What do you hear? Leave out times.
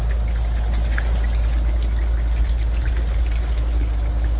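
Outdoor garden ambience.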